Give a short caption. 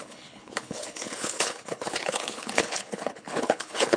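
A foil blind-bag wrapper being handled and torn open.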